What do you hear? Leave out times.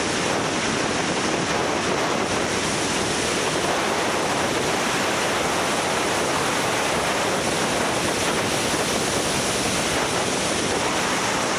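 Wind rushing over the microphone of a camera riding on a moving motorcycle: a steady, dense rush with no clear engine note.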